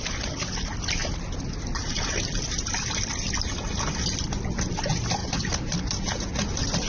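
An outdoor tap running in a steady stream onto a metal drain grate, with a crow bathing under it, its wings beating and throwing off repeated sharp splashes that come thickest near the end.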